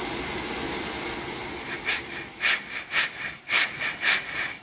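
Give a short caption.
Ward three-cylinder radial triple-expansion marine steam engine starting on steam: a steady steam hiss.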